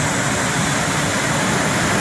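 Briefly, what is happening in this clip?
Jet engines of two jet-powered drag cars running on the starting line, very loud.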